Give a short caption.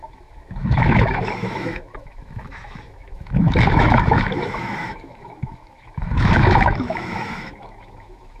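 A scuba diver breathing underwater through a regulator, heard through the camera housing.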